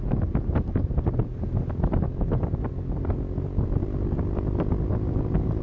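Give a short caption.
Wind buffeting the microphone of a motorcycle at riding speed in uneven gusts, over a faint steady drone from the Honda Silver Wing GT600 scooter's engine and the road.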